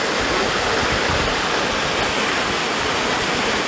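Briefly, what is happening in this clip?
Steady rush and splash of water as young Asian elephants play in a pool.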